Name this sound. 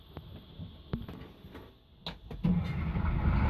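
boat engine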